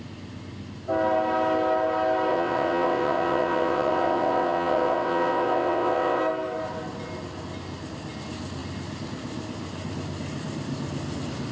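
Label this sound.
train horn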